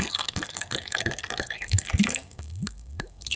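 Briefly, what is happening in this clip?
Water poured in a thin stream into a glass, splashing with many small bubbly plops.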